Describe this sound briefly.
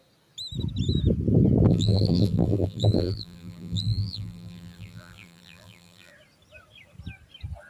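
Downy eagle chicks calling.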